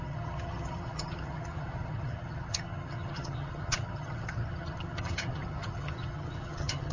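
Small wet clicks and slurps, scattered and irregular, of a baby monkey lapping milk from a metal tray, over a steady low rumble that is the loudest sound throughout.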